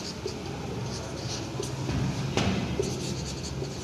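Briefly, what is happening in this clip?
Felt-tip marker writing on a whiteboard: a steady run of short, scratchy strokes and light squeaks as words are written out.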